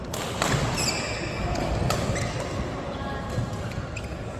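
Badminton rally: several sharp racket strikes on the shuttlecock at irregular intervals, with players' shoes squeaking and thudding on the court floor, one short squeal about a second in.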